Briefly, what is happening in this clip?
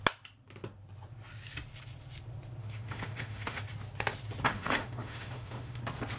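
Paper and card being handled and shuffled: rustling.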